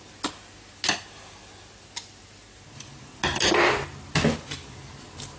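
A few light clicks and taps as small air pistol parts and a screwdriver are handled, then a louder burst of handling noise, a scuffle and knock, around three and a half to four and a half seconds in.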